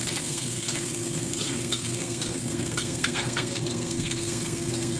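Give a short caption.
Stir-frying in a stainless steel wok: shrimp, ginger and green onion, and later strips of tou chai and carrot, sizzle steadily while a metal spatula scrapes and taps against the pan.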